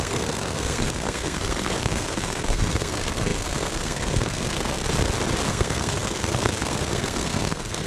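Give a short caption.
Chrysanthemum ground fountain firework burning: a steady, loud rushing hiss of spraying sparks with a few sharper cracks.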